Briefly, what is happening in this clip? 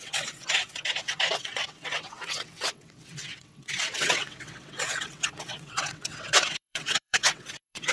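Thin white cardboard gift box being folded and its flaps tucked in, with short clicks and scrapes.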